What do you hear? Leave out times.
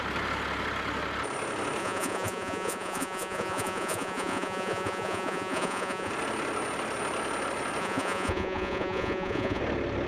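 Heavy wrecker truck's engine running steadily while its crane holds an aircraft wreck, with the sound shifting abruptly a few times.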